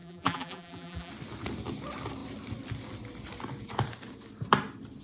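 Small screwdriver working a battery-retaining screw in an opened laptop: light scraping and handling noise with a few sharp clicks, one about half a second in, one at about four seconds and the loudest just before five seconds.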